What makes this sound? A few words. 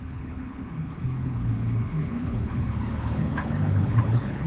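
hand tools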